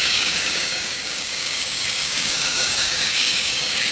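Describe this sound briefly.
A steady hiss of noise, mostly high-pitched, swelling and fading a little, with no distinct knocks or calls standing out.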